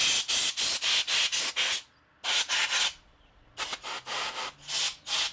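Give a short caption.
Compressed air hissing from a hose nozzle in quick on-off blasts with short pauses, blowing dust out of a PC case.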